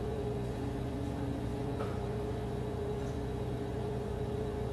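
Steady mechanical hum with a constant mid-pitched tone. A short, louder burst of noise comes just before the end.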